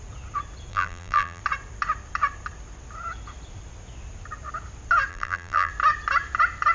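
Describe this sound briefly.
Turkey call worked by a hunter, giving yelps: a run of about six short notes, a pause.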